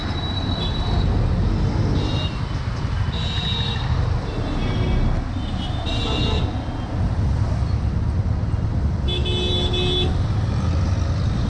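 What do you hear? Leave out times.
Ride inside an open auto-rickshaw in city traffic: steady engine and road rumble, with short horn toots from surrounding vehicles sounding several times.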